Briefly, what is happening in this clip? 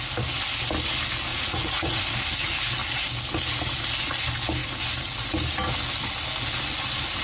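Pork and curry paste sizzling in a nonstick frying pan while a wooden spatula stirs and scrapes through it.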